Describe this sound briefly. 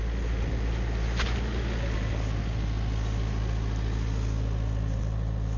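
A heavy machine's engine running steadily at a constant speed, a low even hum that slowly gets a little quieter.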